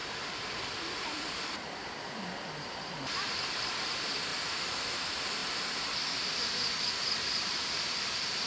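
Steady rush of flowing river water with a high, even insect drone over it, the drone growing stronger about three and a half seconds in.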